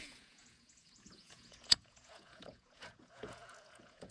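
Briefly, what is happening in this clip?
Small water sounds and scattered knocks and clicks against a plastic kayak's hull and fishing gear.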